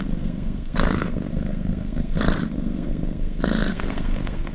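Cat purring close to the microphone while a kitten nurses at an adult cat's belly: a steady low purr that swells louder about once a second.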